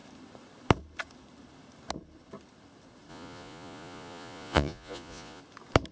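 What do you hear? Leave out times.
Condor Pack Golok, a short high-carbon-steel chopper, chopping into a log.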